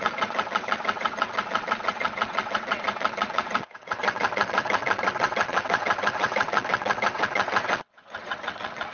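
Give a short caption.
Field Marshall single-cylinder two-stroke diesel tractor engine running at idle with a regular pulsing beat, in several takes split by brief cuts.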